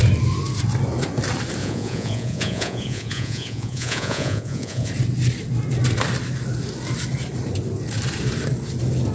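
Dry charcoal chunks and dust crumbled and squeezed between bare hands in a clay pot: gritty, dusty crunching with trickles of falling powder, and a sharper crunch near the end.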